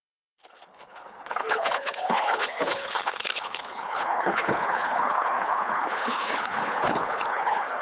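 Clinking and rattling of metal gear, like keys or equipment jangling against a moving body-worn camera, over a steady street-traffic rush. The audio cuts in suddenly just under a second in.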